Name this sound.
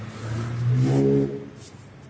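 vehicle engine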